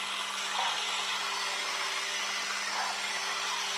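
Haynes HM04R model four-cylinder engine kit being turned over by its small electric motor: a steady whirr of the motor and plastic gears and moving parts, with a low hum underneath.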